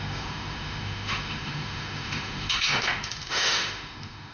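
Metal stand parts and fittings being handled during assembly: scattered light clicks, a sharp cluster of metal clinks a little past two seconds in, then a short scrape.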